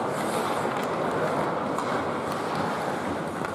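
Ice hockey play on a rink: a steady wash of rink noise from skates on the ice, with a few short sharp clicks of sticks and puck.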